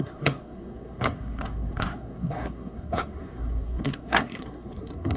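Light, irregular clicks and taps of small 3D-printed plastic parts being handled and set down as a miniature beehive frame is taken apart, its end bars coming out of the grooves they snap into.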